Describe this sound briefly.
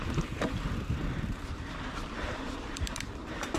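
Mountain bike ridden along dirt singletrack: a steady rush of tyres rolling over sand and roots, with sharp knocks and rattles of the bike over bumps.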